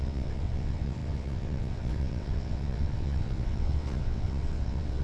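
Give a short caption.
Steady low rumble of a car driving, heard from inside the cabin: engine and tyre noise on a snowy road.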